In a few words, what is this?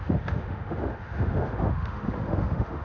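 footsteps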